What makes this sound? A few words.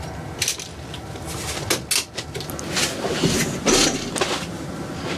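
camping cot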